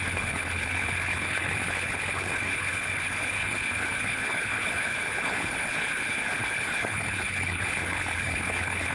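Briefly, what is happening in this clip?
Quarter midget race car's single-cylinder engine running flat out, heard from a helmet camera on the driver, with wind noise. It holds a steady high whine that dips slightly in pitch now and then.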